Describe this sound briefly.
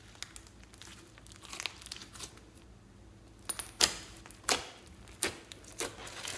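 Glittery slime mixed with beads and sequins being kneaded, squeezed and stretched by hand, giving irregular sticky crackles and clicks.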